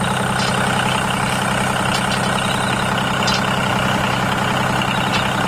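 Tractor engine running steadily at idle, an even low drone with a few faint clicks now and then.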